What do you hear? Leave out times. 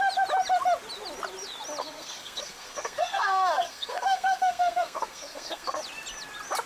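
A flock of domestic chickens clucking while they peck at scattered grain, with young chicks peeping constantly in high, rapid notes.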